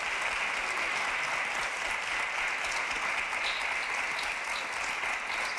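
Studio audience applauding, a steady dense clapping that holds at an even level throughout.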